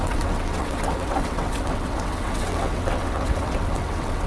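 Fishing boat's engine running steadily under a dense crackling hiss, with scattered small clicks.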